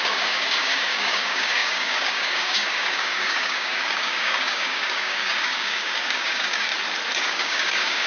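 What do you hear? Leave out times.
HO-scale model train running on the layout's track.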